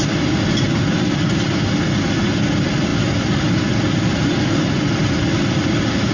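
Steady low rumble of background noise, with a few light clicks of utensils against bowls in the first second or two.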